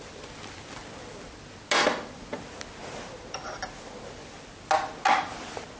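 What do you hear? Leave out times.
Small glass bottles clinking and knocking as they are picked up and set down on the bench trays: scattered sharp clinks.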